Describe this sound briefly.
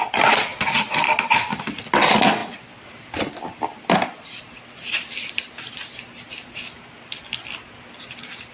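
Paper and cardboard packaging rustling and being handled.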